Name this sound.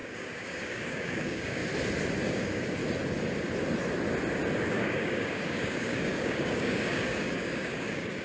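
wind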